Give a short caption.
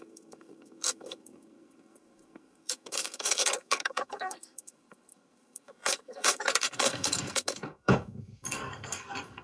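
Small brass parts and rods clinking as they are picked from a plastic tub and set down on a workbench: scattered sharp clicks.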